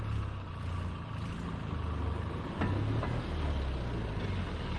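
Engine of a small rail motor car (speeder) running as the car rolls along the track toward the camera, with two sharp clacks about two and a half seconds in.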